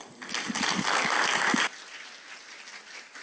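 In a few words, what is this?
applause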